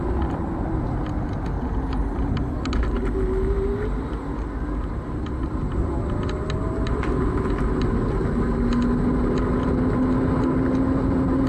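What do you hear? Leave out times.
Xiaomi Mijia M365 electric scooter riding.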